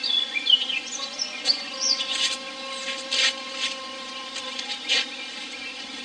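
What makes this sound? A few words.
birds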